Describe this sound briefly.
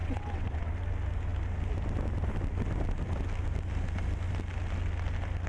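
Steady rain noise outdoors: an even hiss of falling rain over a constant deep rumble, as of wind on the microphone or distant traffic.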